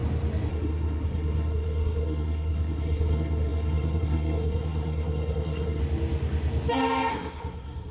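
Loaded BOXNHL open wagons of a goods train rolling past, a steady heavy rumble with a fast rhythmic clatter of the wheels on the rails. About six and a half seconds in, a short train horn toot sounds for about half a second.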